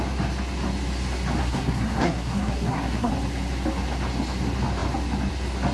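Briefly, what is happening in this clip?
A heavy diesel engine runs steadily under everything.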